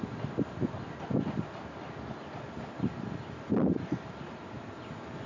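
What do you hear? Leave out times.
Wind buffeting the microphone outdoors.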